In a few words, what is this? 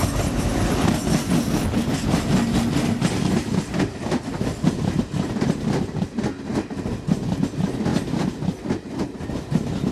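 train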